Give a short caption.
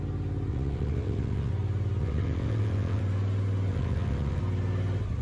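Polaris RZR Pro XP side-by-side's engine running at low speed with a few short revs, as when creeping it into a trailer's garage.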